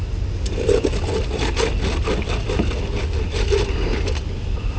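Gravel and small rocks rattling and scraping against metal, an irregular run of clatters lasting about three and a half seconds that stops near the end. A steady low rumble runs underneath.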